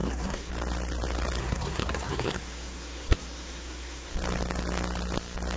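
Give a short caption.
Steady hiss and low mains hum with scattered crackles and no programme sound: the background noise of an old off-air TV recording while the station card is up.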